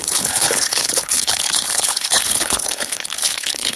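Clear plastic wrapping of a trading-card hanger pack crinkling and tearing as it is pulled open by hand, a continuous run of sharp crackles.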